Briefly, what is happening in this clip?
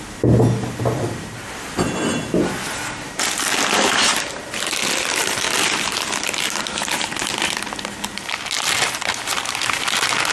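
Clear plastic bags crinkling and rustling in irregular stretches while parts are taken out and handled, with several sharp knocks as hard parts are set down.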